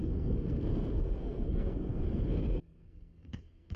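Wind rushing over a skier's camera microphone while skiing downhill, a loud, dense rumble that cuts off abruptly about three seconds in. After that it is much quieter, with a few faint knocks.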